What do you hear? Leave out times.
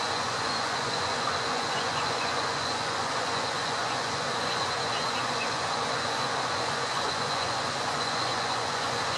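Steady rush of shallow river water running over stones, with a thin, steady high-pitched whine over it.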